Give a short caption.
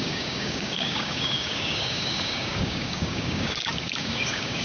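River water moving and splashing close by, with scattered small splashes and light clicks over a steady wash of water noise.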